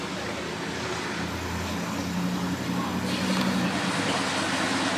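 Swing bridge turning machinery: a steady low mechanical hum from the drive and the steel roller wheels running on the circular rail, growing slowly louder.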